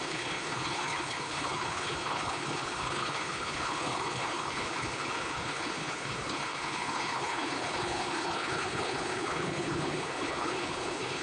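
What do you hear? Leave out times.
MAMIBOT robot vacuum cleaner switched on for a test run after reassembly.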